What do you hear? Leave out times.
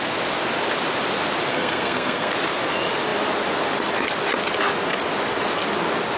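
A few light clicks and scrapes of a knife and fork on a wooden board as a steak is cut.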